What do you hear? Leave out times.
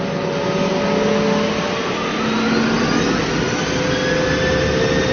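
Boeing 717-200's rear-mounted Rolls-Royce BR715 turbofan engines, heard inside the cabin, spooling up for takeoff with a rising whine.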